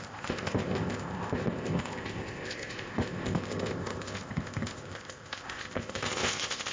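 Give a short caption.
Ground fireworks spraying sparks: a continuous dense crackling with many sharp bangs scattered throughout.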